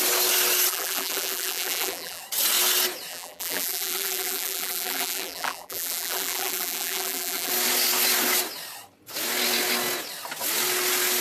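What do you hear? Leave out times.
Pressure washer running, its motor humming steadily under the loud hiss of the water jet spraying a plastic washing-machine top panel.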